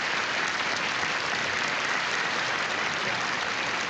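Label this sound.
applause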